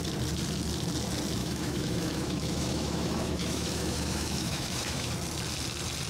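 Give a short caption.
Pressure washer spraying water in a steady hiss, over the even running of an engine.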